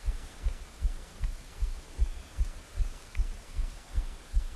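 Spinning reel being cranked steadily while reeling in a hooked carp. The handle's turning comes through as a low rhythmic thudding, about three beats a second, with a few faint clicks.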